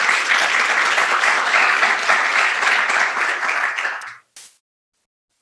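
Audience applauding, a dense clatter of many hands clapping that fades and stops about four seconds in.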